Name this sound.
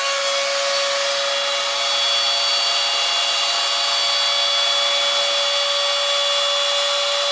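router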